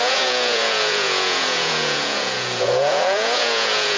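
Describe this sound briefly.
Subaru WRX STI's turbocharged flat-four (boxer) engine heard at the exhaust.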